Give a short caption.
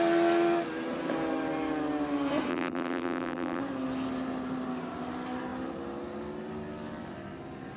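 Sport motorcycles lapping a race circuit, heard from trackside, their engines rising and falling through gear changes.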